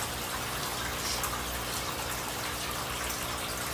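Steady trickle of running water with a faint low hum, typical of aquarium filters running, and a few faint soft clicks.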